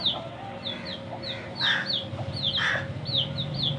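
Baby chicks peeping, a run of short falling peeps about three a second, over the mother hen's clucking. Two harsher, lower calls stand out about two and three seconds in.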